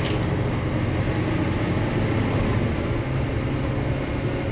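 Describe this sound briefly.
Mercedes-Benz O405GN² articulated bus under way, its engine note rising and falling in steps as it runs through the gears.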